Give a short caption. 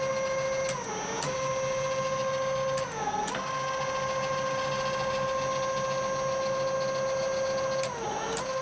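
An old horizontal production milling machine running on its own through its auto-cycle, driven by three-phase motors from a VFD.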